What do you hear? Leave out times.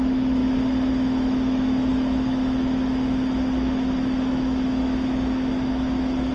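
A machine running steadily: an even rushing noise with a constant low hum that does not change.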